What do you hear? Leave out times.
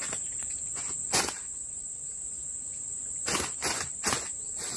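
Insects droning in the forest as one steady high tone.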